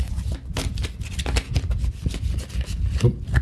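A deck of tarot cards shuffled by hand: a quick, irregular run of soft card-on-card clicks and slaps.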